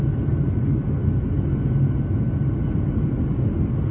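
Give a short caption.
Steady cabin noise inside a Boeing 737-900 on descent: the CFM56-7B turbofan engines and rushing airflow make a constant low hum, with a few faint steady whine tones above it.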